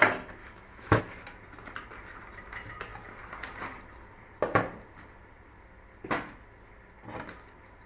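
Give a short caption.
A small cardboard box being opened and a plastic power supply unit lifted out onto a table: about six sharp knocks and taps, with rustling of cardboard and paper between them.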